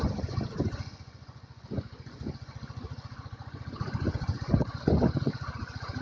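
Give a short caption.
Royal Enfield Bullet Electra's single-cylinder engine thumping at low speed, with knocks and rattles as the bike jolts over a stony dirt track.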